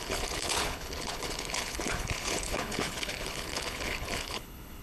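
Plastic courier mailer bag crinkling and being torn open by hand, with sharp rips, the loudest a little under half a second in. The crinkling stops near the end.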